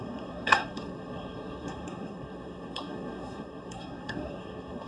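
A metal fork clinking and scraping on a dinner plate, with quiet chewing between. It comes as a handful of short clicks, the sharpest just under a second in.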